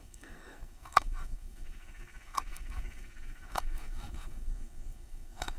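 Four short, sharp taps spread over several seconds, over a steady low rumble.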